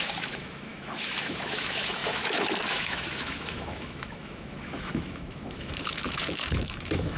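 Wind and water noise around a small fishing boat, swelling a few times, with one sharp, heavy thump about six and a half seconds in followed by a few lighter knocks.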